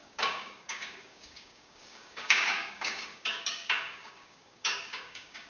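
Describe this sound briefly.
Irregular metallic clinks and knocks of the fireplace door's metal brackets and hand tools being fitted to the door frame.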